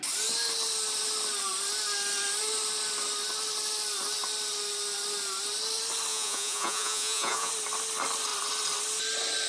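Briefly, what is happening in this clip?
Tool work on metal engine parts.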